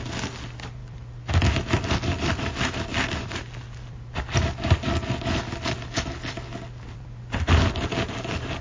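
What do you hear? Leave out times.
Pretzels being crushed with a rolling pin inside a sealed plastic bag.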